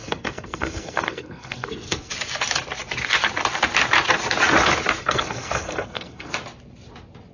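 Plastic packaging and card sleeves being handled, a rapid run of crinkling and clicking that stops about six and a half seconds in.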